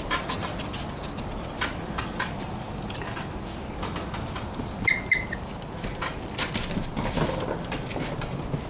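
Puppies' claws ticking and pattering on deck boards as they play. About halfway through come two sharp, high squeaks in quick succession, the loudest sounds here.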